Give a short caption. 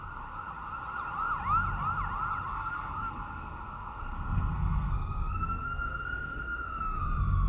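Emergency-vehicle siren.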